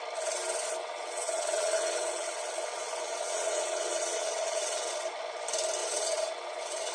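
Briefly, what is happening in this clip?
Wood lathe spinning a black cherry bowl blank while a hand-held gouge cuts its outside: a continuous scraping hiss of the cut over a steady hum. The hiss drops out briefly now and then as the tool eases off the wood.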